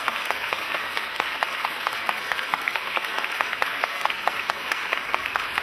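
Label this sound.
audience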